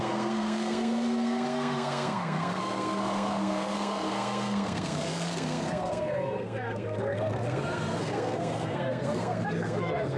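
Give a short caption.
Engines of mud-bog vehicles revving hard as they drive through a mud pit, the pitch rising and falling, with crowd voices over them.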